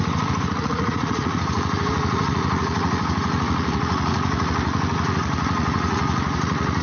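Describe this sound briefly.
Single-cylinder diesel engine of a công nông two-wheel tractor running steadily under way, with a fast, even chugging beat.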